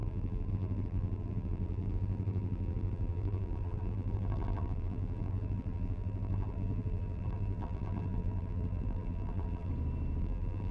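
Volvo VNL 780 semi truck's diesel engine running with a steady low drone, heard from inside the cab.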